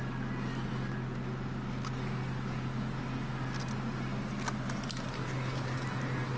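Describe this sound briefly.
Steady low hum of a dairy cooler's refrigeration machinery.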